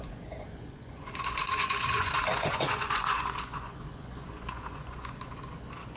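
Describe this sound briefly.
Ice cubes clicking and clinking in a glass of beer as it is lifted.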